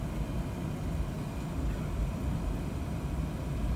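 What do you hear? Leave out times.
Steady low rumble inside the cabin of an Airbus A380 taxiing on the ground.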